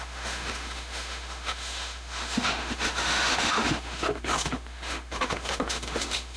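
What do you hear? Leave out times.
Rummaging through boxed housewares in a bin: cardboard boxes and packaging rustling and crinkling, with scattered knocks and clunks.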